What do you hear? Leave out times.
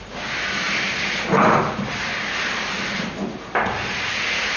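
Pleated woven fabric set with metal plates being slid, gathered and spread by hand across a tabletop: long swishing rubs come and go, broken by several sharp knocks.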